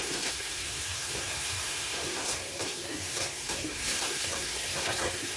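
Food frying with a steady sizzle in a large aluminium kadai, stirred with a metal spatula that scrapes and clinks against the pan. The clinks come several times, mostly in the second half, each ringing briefly.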